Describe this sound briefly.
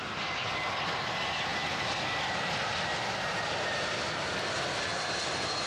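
Airbus A320's twin IAE V2500 jet engines heard during a landing on a wet runway.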